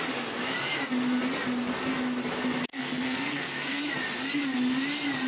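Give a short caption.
Concrete mixer truck running while it discharges concrete down its chute: a steady mechanical drone with a whine that wavers up and down in pitch.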